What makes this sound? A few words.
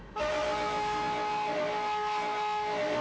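train horn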